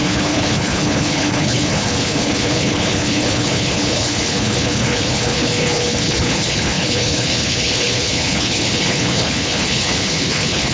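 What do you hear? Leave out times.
Steady, loud machinery noise from a running black masterbatch compounding and extrusion line: a continuous hiss with a motor hum underneath, unbroken throughout.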